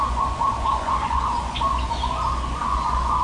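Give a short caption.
Birds chirping: a continuous rapid trill with scattered short higher chirps over it.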